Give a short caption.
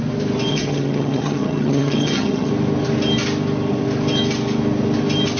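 IPSO 25 lb commercial front-loading washing machine on a hot wash, its drum motor humming steadily as the drum turns the load in soapy water.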